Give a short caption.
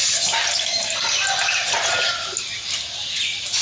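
Chickens clucking now and then in the background.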